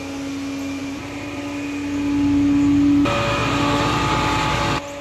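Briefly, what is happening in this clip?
A flatbed tow truck running with its hydraulic pump engaged for the bed.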